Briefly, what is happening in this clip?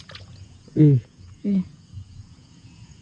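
Splashing and rustling in several uneven bursts, as of someone wading through shallow marsh water and wet grass, with faint high chirps above.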